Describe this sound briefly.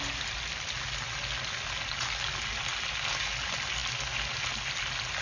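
Chicken pieces frying in hot oil in a wok, a steady sizzle, as they are browned until golden.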